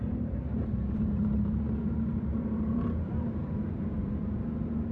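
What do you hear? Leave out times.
A car's engine and road noise heard from inside the cabin while driving: a steady low rumble, with a few brief higher sounds from the traffic around it.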